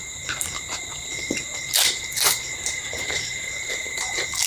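Eating sounds: a few sharp crunches and clicks, the loudest about two seconds in and again near the end, over a faint steady high-pitched whine.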